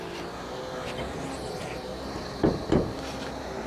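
Two short knocks about a quarter second apart near the end, from hands working at the front edge of a car's hood while reaching for the hood latch. Behind them is a faint steady background hum.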